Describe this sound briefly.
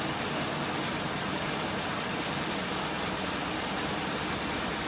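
Samsung top-load washing machine spinning its drum on a towels cycle: a steady motor-and-drum hum that holds even throughout.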